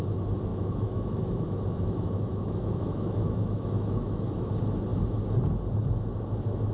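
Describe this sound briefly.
Steady in-cabin noise of a car cruising on a motorway: a low drone with road and tyre rumble, and a few faint ticks here and there.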